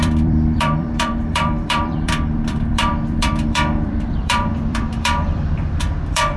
rain gutter, tyrševa - water drops, behind old gutter